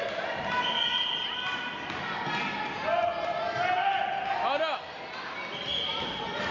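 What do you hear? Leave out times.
Basketballs bouncing on a hardwood gym floor, with scattered thuds amid voices calling out, all echoing in a large gym.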